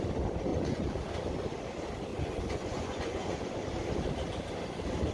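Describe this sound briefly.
Freight train of autorack cars rolling steadily across a steel girder bridge: a continuous rumble of wheels on rail with a fast, even clatter.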